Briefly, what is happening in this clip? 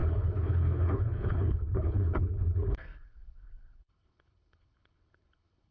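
A boat motor running steadily with a low hum, with stretches of louder rushing noise.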